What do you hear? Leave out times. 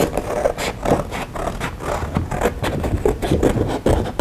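Scissors cutting a circle out of a sheet of card.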